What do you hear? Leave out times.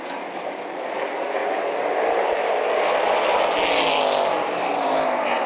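A pack of Outlaw Super Late Model race cars running at racing speed, their V8 engines overlapping with notes that rise and fall as the cars pass.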